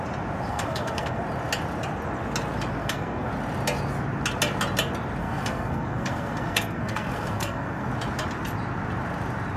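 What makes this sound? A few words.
outdoor ambience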